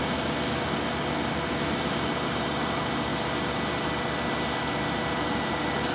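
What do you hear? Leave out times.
Kubota D722 three-cylinder diesel of a Bobcat 323J compact excavator running at a steady speed, with a few sharp clicks or knocks over it.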